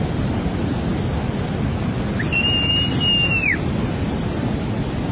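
Floodwater and debris rushing down a mountain stream channel in flash flood, a steady heavy rush. About halfway through, a single high whistle is held for just over a second, rising at the start and dropping away at the end.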